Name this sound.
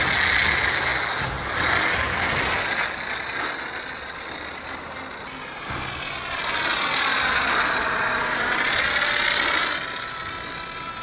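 RC plane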